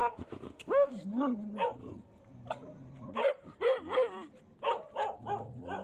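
A dog whining and yipping in a rapid string of short calls that bend up and down in pitch, the sound of a dog fussing for attention.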